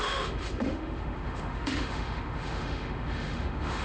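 Two short thuds about a second apart from a person doing a burpee, as hands and feet land on concrete, with a brief breath at the start.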